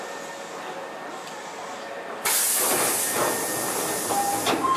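Steady hum of the stopped Hankyu 7300 series train, then about two and a half seconds in a sudden loud burst of compressed-air hiss lasting about two seconds, the pneumatic doors closing. Knocks and two short beeps follow near the end.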